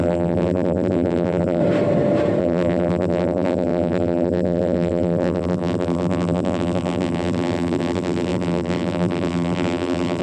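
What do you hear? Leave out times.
Soya chunk extrusion plant machinery running.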